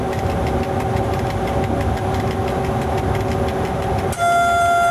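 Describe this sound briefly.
Cab of an FS E.656 electric locomotive running along the line: steady rumble of the train in motion.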